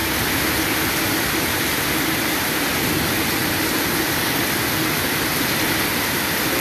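Steady rain coming down hard, an even hiss, with a faint steady hum underneath.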